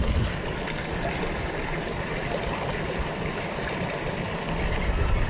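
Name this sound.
wind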